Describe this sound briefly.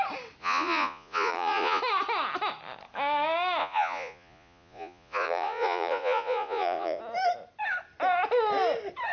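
A baby laughing in repeated bursts of high-pitched laughter, with short pauses between them.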